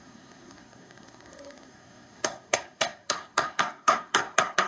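A hammer striking steel at the handwheel shaft of a Hendey lathe's apron: about ten quick, ringing blows at roughly four a second, starting about halfway through, to knock loose a tight part that a puller can't reach.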